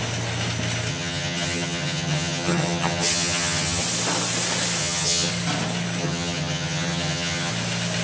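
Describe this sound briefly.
Rotary goat milking parlour running.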